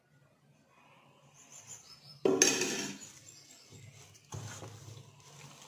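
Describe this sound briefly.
Hands kneading oiled methi paratha dough in a stainless steel bowl, with irregular squishing of the dough and the bowl rubbing and shifting.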